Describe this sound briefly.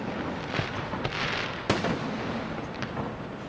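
Aerial fireworks display.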